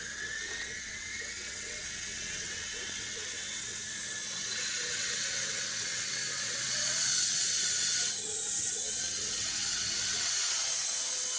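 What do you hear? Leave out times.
Small electric indoor RC helicopter's rotor motor spinning up.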